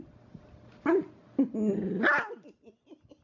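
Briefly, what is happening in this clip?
Bichon frise barking and growling in play over a plastic bag: several short arching barks.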